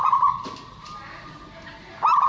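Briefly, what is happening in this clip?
Zebra dove (perkutut) cooing.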